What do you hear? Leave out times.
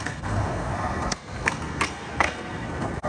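Skateboard wheels rolling over smooth concrete, with many sharp clacks and knocks of boards striking the ground.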